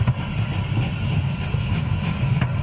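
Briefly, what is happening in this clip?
OO gauge model trains running on the track.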